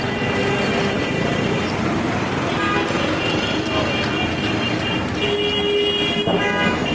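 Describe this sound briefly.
Busy outdoor market din, with frequent short, steady-pitched vehicle horn toots scattered throughout over a constant background of voices and traffic.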